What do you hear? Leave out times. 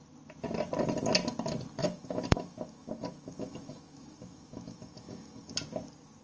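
Water from a small pump's feed tube trickling into a toilet cistern, over a steady low hum.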